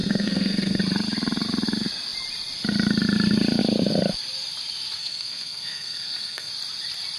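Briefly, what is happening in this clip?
Leopard calling: two long, low calls.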